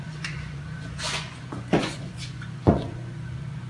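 Wall light switch clicking, the sharpest click about three seconds in, among a few lighter knocks, over a steady low hum.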